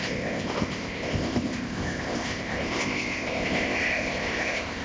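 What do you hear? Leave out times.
Diesel-hauled Taiwan Railways Tze-Chiang express train passing close by at speed.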